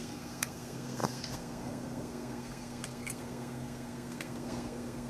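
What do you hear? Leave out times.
Cats eating dry kibble, a few short faint crunching clicks, over a steady low mechanical hum from an unseen machine.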